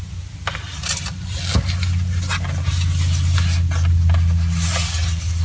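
A steady low hum, with scattered light rustles and clicks of handling, and one sharp click about two seconds in.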